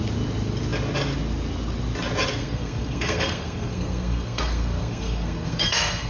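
A metal utensil scraping and clinking in a cast-iron skillet of cream sauce, several strokes spread out, with a sharper clank near the end. The sauce simmers softly underneath.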